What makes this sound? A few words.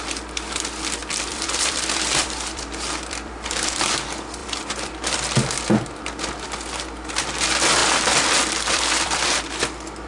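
plastic bag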